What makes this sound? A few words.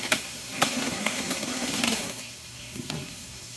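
cordless screwdriver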